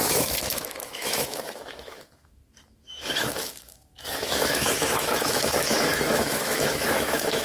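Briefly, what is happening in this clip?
Brushless Traxxas E-Revo VXL RC truck driving hard over loose gravel: tyres crunching and throwing stones while the electric drive runs.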